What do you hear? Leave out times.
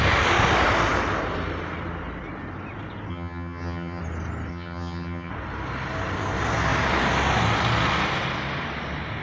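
Road traffic.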